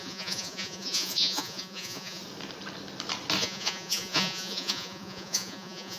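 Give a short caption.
A metal fork and spoon clinking and scraping on a ceramic plate of rice and adobo, in sharp, irregular clicks, a few of them loud.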